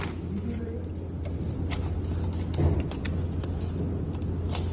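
Scattered metal clinks and taps, about five or six in all, from hand tools and bolts on the steel flange of a chilled-water strainer cover as it is bolted back up. A steady low hum runs underneath.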